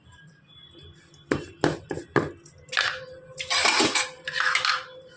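Metal kitchen utensils clinking against an aluminium pressure cooker pot: four quick clinks, then three short rustling sounds.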